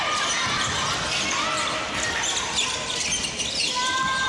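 Basketball being dribbled on a hardwood gym floor, with short sneaker squeaks and voices echoing in a large hall.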